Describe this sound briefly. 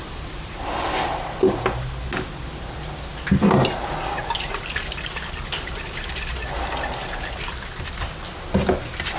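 Scattered knocks and clunks of wooden cutouts and a can being picked up and set down on a wooden workbench, about five in all.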